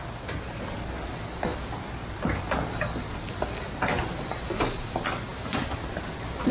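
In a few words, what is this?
footsteps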